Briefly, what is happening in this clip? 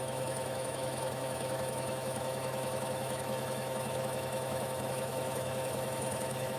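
A motor-driven workshop machine tool running steadily with a high whine, working metal parts.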